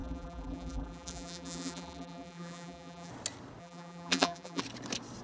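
Handling of a detachable amber warning beacon and its coiled cable: light rubbing, a sharp click about three and a half seconds in, then a quick cluster of knocks and clicks as the beacon's base is set down on the tractor's metal rear bracket.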